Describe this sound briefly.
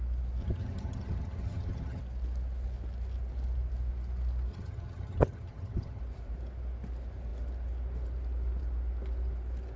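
Footsteps of a person walking up a dirt forest trail, irregular and soft.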